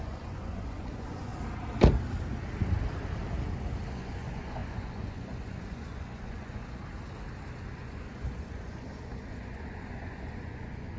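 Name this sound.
car door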